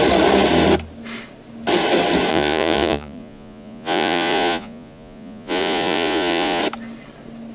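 Sony DAV-560 receiver's FM tuner stepping up the band one frequency at a time, giving five short stretches of hissy static reception, each cut off abruptly by a muted gap of about a second as it retunes.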